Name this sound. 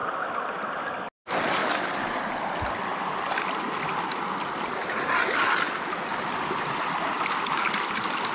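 stream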